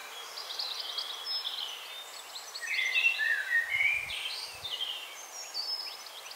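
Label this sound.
bird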